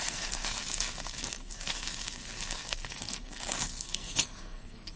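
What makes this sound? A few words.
rustling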